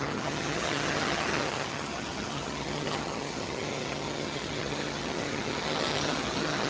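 Ocean surf washing and breaking in the shallows around the feet, a steady rushing of water, with wind buffeting the microphone.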